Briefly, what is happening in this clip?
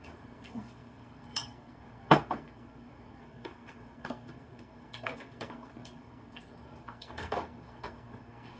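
Eating utensils clinking and knocking against a bowl of noodle soup in scattered, irregular taps.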